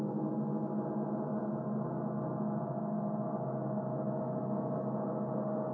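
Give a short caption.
Gong played in reverse: a steady, dense wash of many overlapping ringing tones, sustained without a break.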